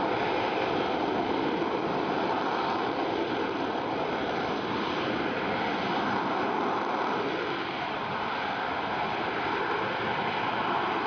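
A Boeing AV-8B Harrier II+'s Rolls-Royce Pegasus vectored-thrust turbofan running at hover thrust: a loud, steady jet roar with faint steady whining tones, easing slightly about seven and a half seconds in.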